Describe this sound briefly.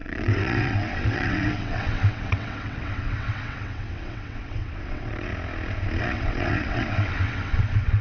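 Dirt bike engine revving hard and easing off again and again, its pitch rising and falling as the rider works through the gears on a dirt track, heard from a helmet camera.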